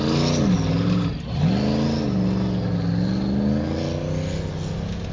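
Formula Offroad buggy's engine revving hard under load on a steep dirt climb. The revs dip sharply about one and a half seconds in, then climb back and hold high, with a high whine rising and falling along with them.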